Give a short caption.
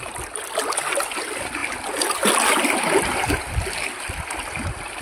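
Steady rushing outdoor noise with scattered small clicks and knocks as a fish is handled and unhooked by hand.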